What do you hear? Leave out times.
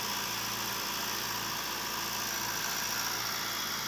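John Deere 595D excavator's diesel engine running steadily while the boom and arm move.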